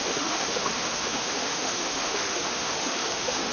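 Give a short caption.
Running water of a stream, a steady, unbroken rush.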